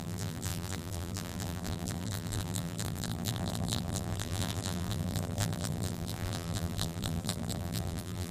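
Cat purring softly, a low steady rumble, with faint clicks from its mouth as it licks its lips.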